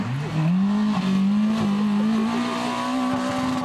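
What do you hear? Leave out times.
Citroën Saxo rally car at full throttle.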